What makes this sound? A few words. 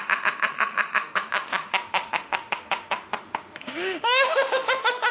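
laughter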